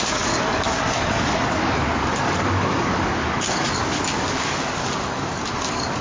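Kittens batting at a dangling toy: a handful of light clicks and scratches, scattered over a steady background hiss.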